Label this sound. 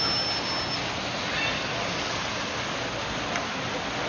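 whistle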